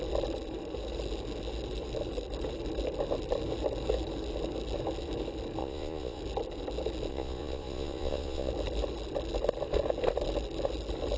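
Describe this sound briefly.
Steady rumble and rattle from a road bike climbing, picked up by a handlebar-mounted camera: tyre noise off the tarmac and vibration through the bars, with many small rattles throughout.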